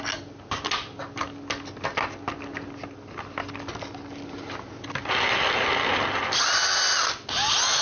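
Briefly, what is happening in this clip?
Light knocks and clicks of wooden parts being handled and fitted.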